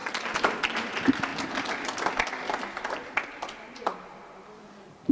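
A small group clapping, the applause thinning out and stopping about three and a half seconds in, followed by a single soft knock near the end.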